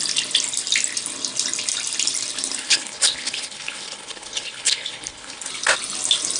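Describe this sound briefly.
Water running from a tap and splashing into a basin, slowly growing louder.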